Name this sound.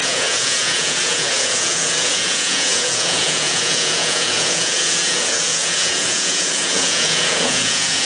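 vacuum cleaner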